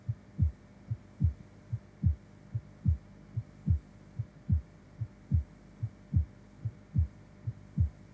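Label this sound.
heartbeat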